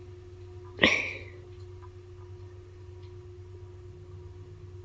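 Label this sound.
room tone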